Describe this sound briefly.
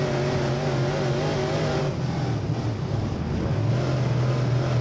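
Super Late Model dirt car's V8 racing engine heard from inside the car at race speed.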